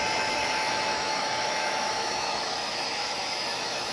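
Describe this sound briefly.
Electric heat gun running steadily: an even rush of fan noise with a thin, steady whine, blowing hot air to shrink away plastic stringing on a flexible 3D print.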